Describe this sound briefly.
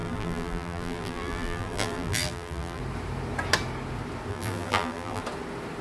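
Metal tongs clinking and scraping against a metal wok while tossing glass noodles and vegetables, with a few sharp clinks scattered through it.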